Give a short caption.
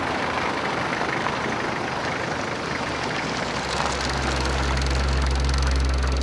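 Pickup truck (ute) driving slowly over rough ground at night: steady engine and tyre noise.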